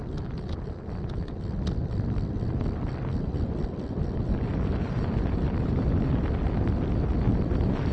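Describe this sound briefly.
Wind rushing over the microphone of a camera on a moving bicycle, with a low road rumble.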